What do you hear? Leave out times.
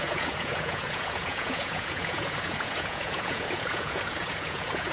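A small stream of water running and splashing over rocks: a steady, even rush without breaks.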